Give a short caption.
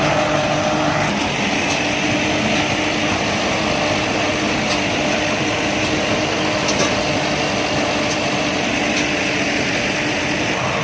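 Mahindra combine harvester running steadily while it cuts rice: a continuous engine and machinery drone, with occasional short sharp ticks.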